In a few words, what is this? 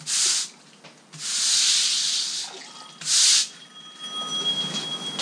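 broom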